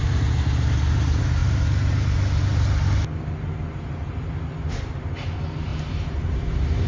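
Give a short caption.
Lamborghini Countach V12 engine idling with a deep, steady exhaust rumble.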